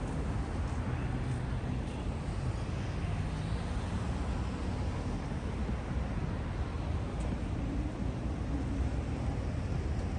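Street traffic noise: vehicle engines and tyres running steadily.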